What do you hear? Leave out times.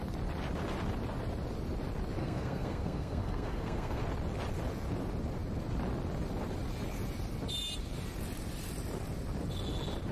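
Wind buffeting the microphone of a moving vehicle, with road and traffic noise underneath, steady throughout.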